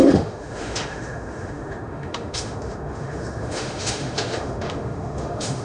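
A loud low noise in the first half-second, then soft, scattered clicks as the small plastic battery box of a string of ball lights is handled.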